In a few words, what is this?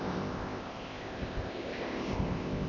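ocean surf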